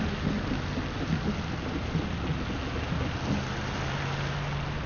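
Steady outdoor street ambience with an even wash of noise and a low hum from slow-moving parade vehicles.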